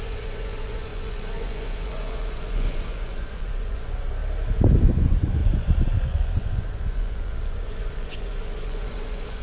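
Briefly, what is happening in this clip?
Cadillac CT6's twin-turbo V6 idling with a steady low hum.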